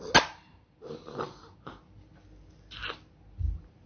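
A sharp knock or slap about a third of a second in, followed by a few softer scuffs and a dull low thump near the end, like hands on a wooden panel or on the phone.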